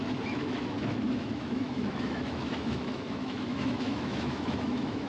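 An SBF Visa Take Off family ride's train of plane-shaped cars running along its rail track: a loud, steady rumble with a constant low drone.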